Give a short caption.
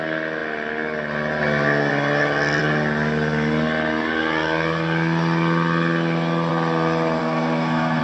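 Diesel truck engine pulling hard up a steep climb under heavy load, towing an overloaded pickup.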